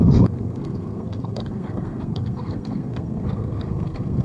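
Small outrigger fishing boat's engine running, then cutting off abruptly about half a second in. After that only faint scattered clicks and knocks remain.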